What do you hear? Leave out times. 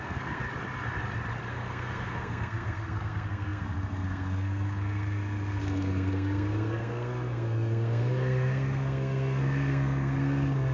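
Snowmobile engine running under way on a groomed trail, with the hiss and rumble of the track and the ride.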